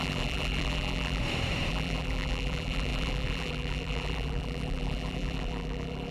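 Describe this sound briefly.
Dirt bike engine heard from the rider's own helmet camera.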